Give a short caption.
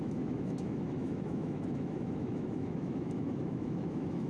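Steady low drone of a jet airliner heard from inside the cabin on the approach to landing: engine and airflow noise.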